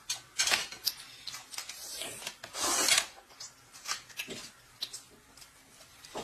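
Eating sounds: noodles slurped from a bowl of broth, with one long slurp about two and a half seconds in, among short wet clicks and smacks of chewing.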